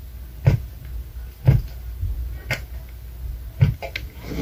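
Metal agar punch being pushed into an agar plate in a plastic petri dish, cutting plugs: four faint clicks about a second apart.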